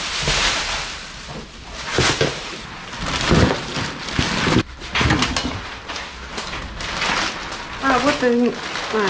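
Rummaging through junk: crinkly rustling of plastic bags and cloth, with a few sharp knocks as items are handled. A low voice comes in near the end.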